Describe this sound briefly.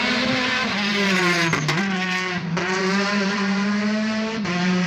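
Rally car engines at high revs passing along the stage.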